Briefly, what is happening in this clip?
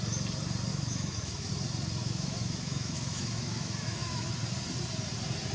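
An engine running steadily at low revs, a constant low pulsing hum.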